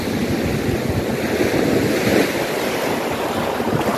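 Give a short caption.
Sea waves breaking and washing in on the shore, with wind buffeting the microphone.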